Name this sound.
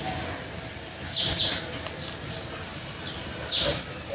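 bird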